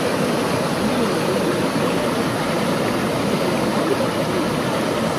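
Shallow mountain stream running over rocks, a steady, even rush of water.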